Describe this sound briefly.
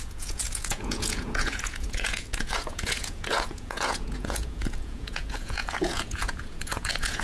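Raw soy-sauce-marinated flower crab (ganjang gejang) being pulled apart by hand: its shell and legs cracking and tearing in dense runs of short crackles and snaps, with wet, squishing flesh.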